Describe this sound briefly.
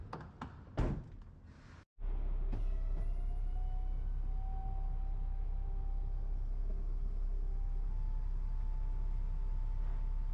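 Semi-truck diesel engine idling steadily, heard from inside the Peterbilt's cab.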